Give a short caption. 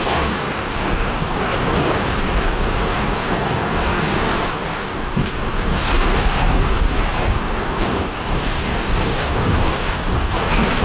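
Wind buffeting the microphone over the rush and slap of waves along the hulls of a sailing trimaran in a strong breeze. The noise swells and eases in surges.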